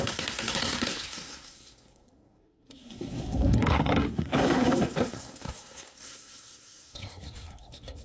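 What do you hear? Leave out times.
Glass bottles shattering in two long crashing bursts of breaking and tinkling glass.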